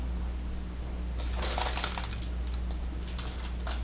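Clattering and rustling as a parchment-lined loaf pan is lifted off a wire cooling rack and set down on the counter, with a few small clicks after, over a steady low hum.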